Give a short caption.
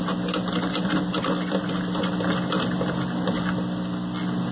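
Small irregular clicks and scratches of the 1973 Admiral colour TV's tuner knob being turned by hand, over a steady low hum.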